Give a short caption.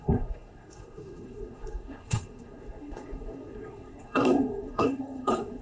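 Metal spatula knocking and scraping against a wok while stirring, with a short ring from the wok after each knock.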